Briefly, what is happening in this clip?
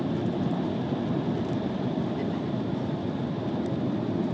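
Steady cabin noise of an Embraer E190 airliner in flight on approach: a deep, even rumble of its turbofan engines and airflow heard from a window seat, with a faint steady high whine over it.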